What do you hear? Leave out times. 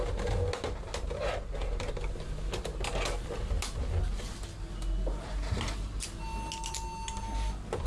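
Hands and a screwdriver working on an InFocus DLP projector's plastic housing: a string of clicks, taps and rattles of plastic panels and small screws as the case is turned over and the lamp cover is opened, over a steady low hum.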